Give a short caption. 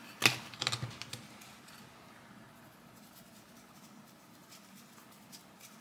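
A few light clicks and taps from a paintbrush and a miniature traction board being handled while dry-brushing.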